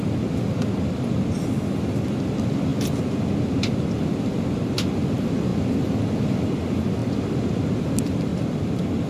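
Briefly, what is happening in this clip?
Steady in-flight cabin roar of a jet airliner, deep and unchanging. A few small crackles of a plastic sauce sachet being torn open and squeezed come through in the first part.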